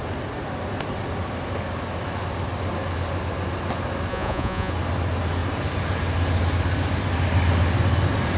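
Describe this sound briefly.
Norfolk Southern diesel freight locomotive approaching with a low rumble.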